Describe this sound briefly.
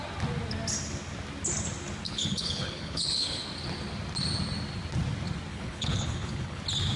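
A basketball being dribbled and bouncing on a hardwood gym floor, with thuds repeating irregularly through the play.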